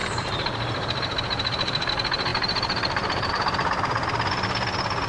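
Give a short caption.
Class 20 diesel locomotive approaching under power. Its English Electric engine is running, and the turbocharger whistle rises slowly in pitch as the sound grows louder.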